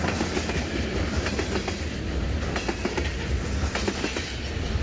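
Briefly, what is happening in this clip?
Norfolk Southern freight cars rolling past close by: a low rumble with wheels clicking over the rail joints.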